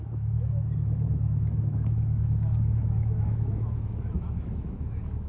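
A Chevrolet C8 Corvette's V8 engine running at low revs: a steady low engine sound that eases off slightly near the end.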